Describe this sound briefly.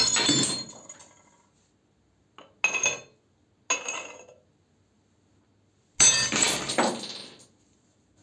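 White ceramic cups breaking under hammer blows on a marble slab.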